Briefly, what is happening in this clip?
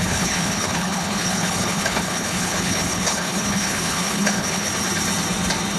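Hyd-Mech S23A horizontal bandsaw running with a steady motor hum and a thin high whine.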